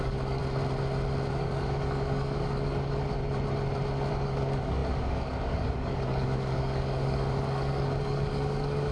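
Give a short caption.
Yamaha XSR900's inline-three engine running while riding at a steady pace, under continuous wind and road noise.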